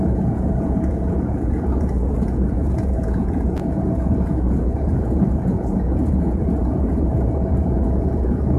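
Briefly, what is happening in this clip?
Cabin noise inside a Bombardier Dash 8-100 turboprop in flight: the steady drone of its engines and propellers, a low rumble with one constant hum above it.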